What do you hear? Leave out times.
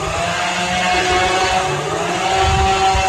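Whirring whine of a zip line trolley running along its cable, rising and levelling off in pitch several times.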